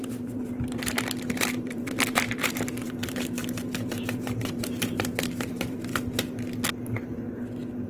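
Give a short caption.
Foil-lined spice sachet crinkling in quick, irregular clicks and rustles as it is squeezed and shaken empty over a steel bowl.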